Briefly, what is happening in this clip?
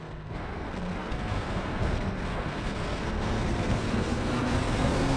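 Whine of an RC flying wing's motor and propeller heard from on board, over a steady rushing noise.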